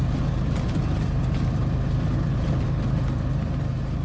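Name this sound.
car interior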